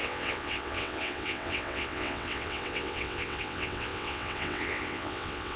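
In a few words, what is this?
grater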